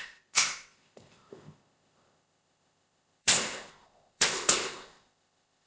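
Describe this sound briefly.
Umarex Glock 17 Gen 4 CO2 blowback BB pistol being fired, each sharp crack with its slide cycling.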